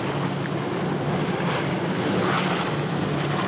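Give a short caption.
Outboard motors of center-console boats running at speed through choppy inlet water, with rushing spray and waves and wind buffeting the microphone.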